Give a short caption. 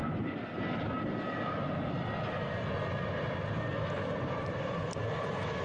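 Airbus A320 on final approach with gear down, its jet engines running with high whining tones that slide slowly down in pitch.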